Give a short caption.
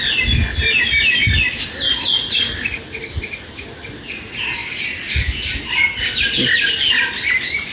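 Small birds chirping in quick runs of short high notes, in two bouts, with a few dull low thumps in between.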